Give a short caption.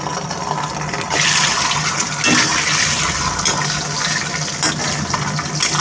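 Ginger-garlic paste sizzling in hot oil in a kadhai.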